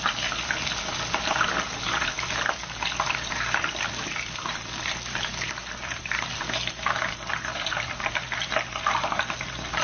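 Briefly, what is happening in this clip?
Crumb-coated hotdog rolls frying in hot oil, a steady sizzle.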